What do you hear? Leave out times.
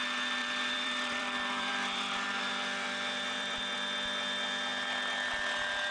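Electric scale RC helicopter (Vario Ecureuil AS350) hovering: a steady whine from the electric motor and drivetrain with the whirr of the rotor blades.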